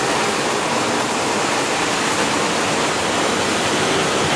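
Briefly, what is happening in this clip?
S-gauge model train running on the layout's track.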